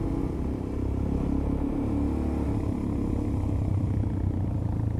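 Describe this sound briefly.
Motorcycle engine running steadily while riding at road speed.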